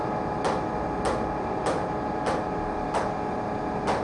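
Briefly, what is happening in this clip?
Steady workshop hum with a run of light ticks.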